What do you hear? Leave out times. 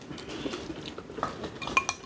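Eating utensils clinking and scraping against bowls and dishes during a meal: a series of irregular clicks and taps.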